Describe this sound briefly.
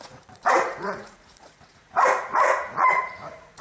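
German Shepherd–Bernese Mountain Dog mix barking in quick volleys of several barks at a time, demanding a ball held out of its reach.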